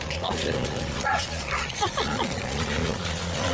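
Dogs at play giving a handful of short, high yips and whines, one about half a second in and a quick cluster a little past the middle.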